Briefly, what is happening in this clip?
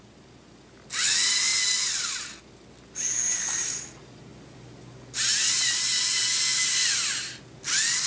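Electric servo motors of a LEGO Mindstorms EV3 GRIPP3R robot whining in about fifteen short bursts as it is driven by infrared remote, turning on its tracks and working its claws.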